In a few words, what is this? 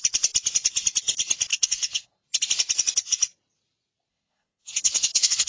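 sparrow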